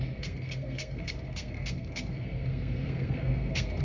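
A person sniffing in a quick run of short sniffs, about three or four a second, smelling a perfume just tried on, with one more sniff near the end. A steady low hum lies underneath.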